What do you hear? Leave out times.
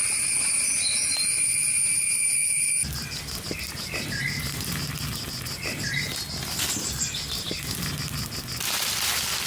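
Forest insects buzzing steadily at a high pitch.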